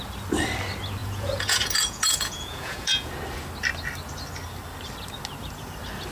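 A few light metallic clinks spaced over a couple of seconds, each with a short ring: small steel parts and tools being handled while a front wheel hub is fitted onto its spindle.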